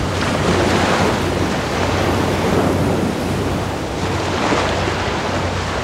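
Small bay waves washing onto the shore in two slow surges. A low steady hum runs underneath.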